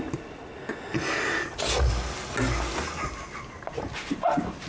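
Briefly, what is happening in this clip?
A sleeping man breathing noisily through his mouth with his nose pinched shut: irregular gasps and snorts.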